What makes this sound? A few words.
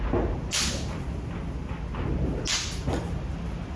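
fireworks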